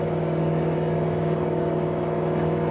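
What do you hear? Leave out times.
A steady, even machine hum made of a few fixed tones, with no change in pitch or level.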